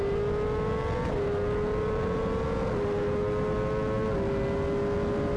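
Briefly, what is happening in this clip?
Kawasaki ZX-10R superbike's inline-four engine on a flat-out track lap, with loud wind rush. It revs up and shifts up through the gears.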